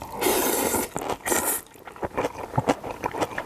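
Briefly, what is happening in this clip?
Close-miked wet chewing and lip-smacking of jjapagetti, instant black-bean-sauce noodles, in a rapid run of sticky clicks.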